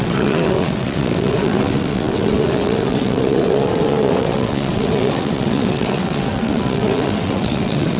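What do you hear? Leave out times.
Snorkeled ATV engines revving hard as the quads churn through deep mud and water, the engine pitch rising and falling.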